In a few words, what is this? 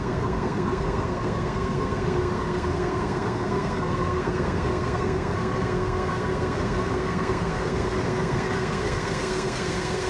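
forage harvester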